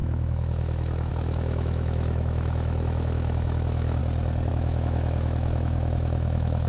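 Propeller aircraft engine running at a steady drone, with a fast, even pulsing in its low hum.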